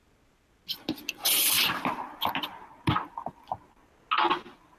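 Several sharp clicks and knocks, with a short hiss about one and a half seconds in and another brief noisy burst near the end, picked up over a video-call microphone.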